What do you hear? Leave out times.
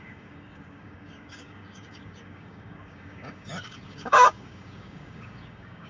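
Poultry calling in a farmyard: faint scattered short sounds.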